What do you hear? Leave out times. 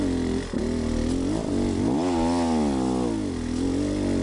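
Off-road dirt bike engine being ridden hard, revving up and falling back again and again as the throttle is worked, with a few short drops when the throttle is shut.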